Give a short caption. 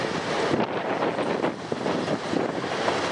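Freight train's covered grain hopper cars rolling past at close range in a steady, continuous rumble of wheels on rail.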